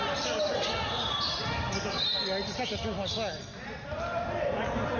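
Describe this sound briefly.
A basketball being dribbled on a hardwood gym floor in play, short repeated bounces throughout, with voices calling from the sidelines over it.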